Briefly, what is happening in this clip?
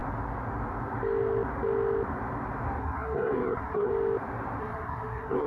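British telephone ringback tone heard from a phone held to the ear: three double rings, each pair two short beeps, with a pause between pairs. The number being called is ringing and has not yet been answered.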